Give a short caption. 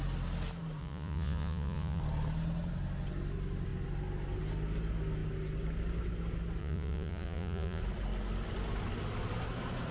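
UAZ off-roaders' engines running under load and revving up and down as the trucks crawl through deep mud and water.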